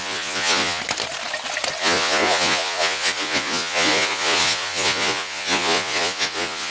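Raindrops hitting a clear plastic tarp overhead: a dense, irregular run of sharp taps.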